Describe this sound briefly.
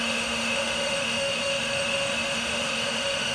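Homemade tool-and-cutter grinder with a diamond cup wheel running with a steady hum.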